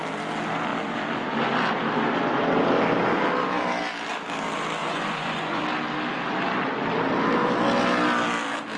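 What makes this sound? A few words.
race car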